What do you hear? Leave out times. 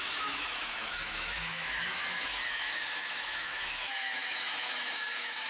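Corded angle grinder cutting through the steel casing of a scooter exhaust silencer: a steady, harsh grinding whose motor pitch wavers as the disc bites.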